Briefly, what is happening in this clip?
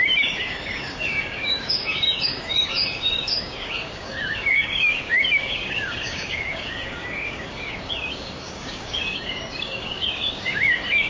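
Several songbirds singing together, a dense chorus of overlapping chirps and trills.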